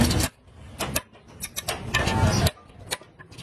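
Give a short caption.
Hammer striking a punch to drive out the rivets of a truck drum-brake shoe, stripping off the old brake lining: a run of sharp metal strikes at irregular intervals.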